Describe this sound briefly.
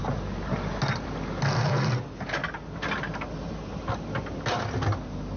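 JCB backhoe loader's diesel engine running steadily under load while the steel bucket works a large boulder and river stones.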